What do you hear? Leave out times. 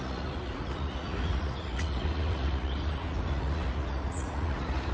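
Outdoor city ambience: a steady low rumble of distant traffic, with a few faint, high bird chirps now and then.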